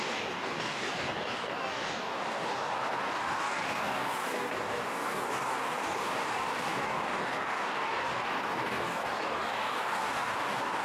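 Double-stack container cars of a freight train rolling across a steel deck truss bridge. A steady rolling rush carries many small clicks from the wheels.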